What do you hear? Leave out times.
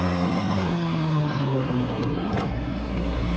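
John Deere 1600 wide-area mower's engine running steadily under load.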